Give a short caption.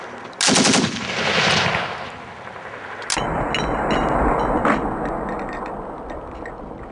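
Assault rifles fired in short automatic bursts.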